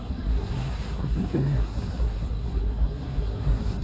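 Steady low rumble inside a car cabin, with faint voices murmuring briefly about a second in.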